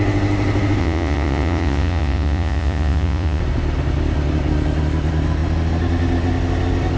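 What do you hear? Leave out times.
Yamaha YZF1000R Thunderace's inline-four engine under way.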